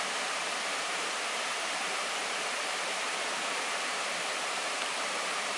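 Steady, even rush of flowing water from a waterfall-fed forest stream.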